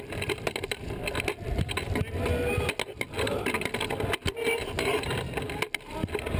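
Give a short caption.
Sports wheelchair rattling and knocking as it rolls and turns on a hardwood court, heard through a camera mounted on the chair's frame, with many sharp knocks and clacks as other chairs pass close by.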